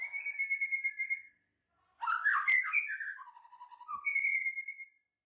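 White-rumped shama (murai batu) singing: three loud phrases of clear whistles and trills, the middle one the loudest with a sharp click in it, before the bird falls quiet about five seconds in.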